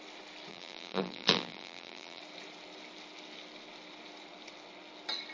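Chicken curry frying in a pan with a steady sizzle. It is broken by two short knocks about one and a half seconds in, the second the loudest, and a quick run of clicks near the end.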